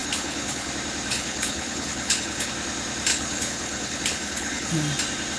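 Light, scattered clicks of small steel parts being handled and fitted into a tractor hydraulic distributor (control valve) block, over a steady low hum.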